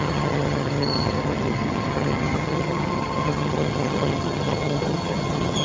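Steady low mechanical rumble and hum of city machinery or traffic, with a few faint, short high bird chirps about a second in and near the end.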